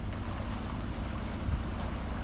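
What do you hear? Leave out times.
Steady low motor rumble with wind on the microphone.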